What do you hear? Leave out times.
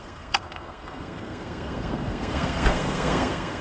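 Surf on a rocky shoreline.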